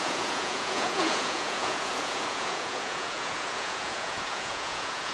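Steady rushing street noise as a Wuppertal Schwebebahn suspension-railway car runs off along its overhead track, with cars passing beneath; a little louder in the first two seconds.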